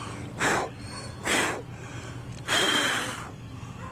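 A person blowing three puffs of breath at close range onto pollen-coated car glass to blow the pine pollen off, the third puff the longest.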